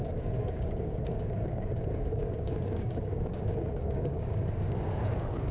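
Steady wind rushing over a handlebar-mounted action camera's microphone as a bicycle rolls along pavement, with tyre road noise underneath and scattered faint ticks.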